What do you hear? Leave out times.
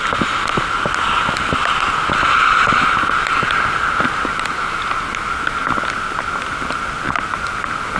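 Raindrops ticking irregularly on the camera, over the steady hiss of bicycle tyres on a wet road.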